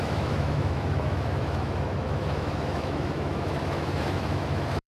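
Rough, churning canal water and a passing motorboat's engine running, with wind on the microphone. The sound cuts off abruptly near the end.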